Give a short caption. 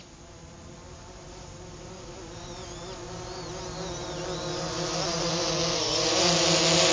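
Quadcopter drone's propellers buzzing, growing steadily louder as it approaches, the pitch wavering slightly.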